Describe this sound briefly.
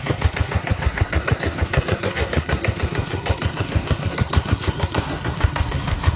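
Single-cylinder diesel engine of a two-wheel walking tractor chugging loudly at a steady pace while pulling a trailer.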